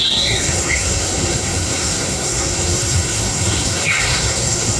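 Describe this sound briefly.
Outdoor ambience of scattered bird calls and short chirps.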